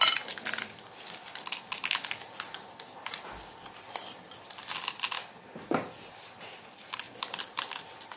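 Scissors snipping open a rubber balloon and fingers pulling the cut rubber apart: a run of short, sharp clicks and crinkles that come in several clusters.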